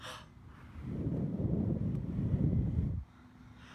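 A person blowing one steady breath through a bubble wand. The breath starts about a second in, rumbles on the microphone for about two seconds and stops abruptly.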